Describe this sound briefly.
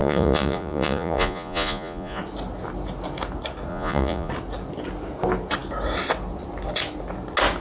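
Close-miked eating by hand: irregular crunchy bites and chewing with wet mouth clicks.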